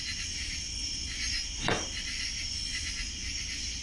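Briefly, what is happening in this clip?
Steady high chorus of night insects.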